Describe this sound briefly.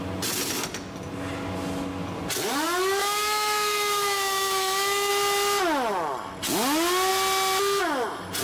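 Pneumatic impact wrench on test.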